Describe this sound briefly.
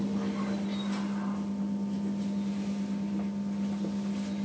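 Steady hum inside a local train car as it rolls slowly to a stop at a station platform.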